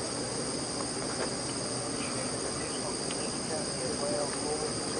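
Crickets chirping in a faint, steady high-pitched chorus.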